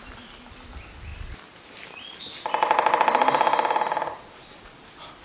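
Amami woodpecker drumming: one rapid, even roll of bill strikes on wood, about a second and a half long, beginning around the middle.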